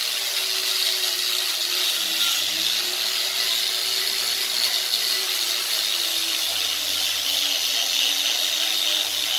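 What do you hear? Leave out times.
Electric random orbital sander switched on and sanding the bare metal table of a 1930s drill press, its motor tone dipping several times as it is pressed into the work and rising again as the pressure eases.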